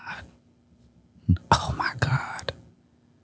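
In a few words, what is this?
woman's breath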